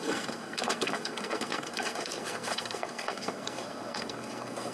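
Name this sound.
plastic trim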